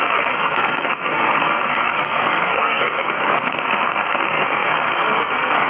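Shortwave static hiss with scattered crackles from a Grundig Satellit 800 receiver's speaker, tuned in lower sideband and swept quickly up the 75-meter ham band between stations, so no signal is coming through.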